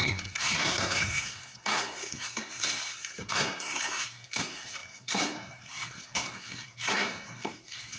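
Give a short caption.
Mason's steel trowel scraping and slapping wet cement-and-sand mortar as it is spread for laying tiles, with a shovel scraping mortar in a metal wheelbarrow.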